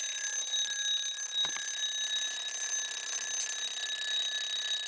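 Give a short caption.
Vintage Swiza mechanical alarm clock's alarm going off.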